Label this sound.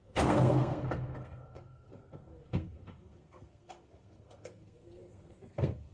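pistol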